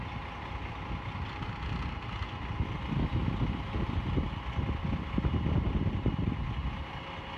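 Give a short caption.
Fire department aerial ladder truck's engine running steadily while its aerial ladder is lowered toward the bed. Several steady tones sit over the engine.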